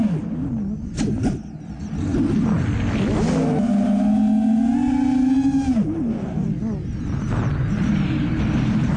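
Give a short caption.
FPV racing quadcopter's motors and propellers whining, the pitch rising and falling with the throttle.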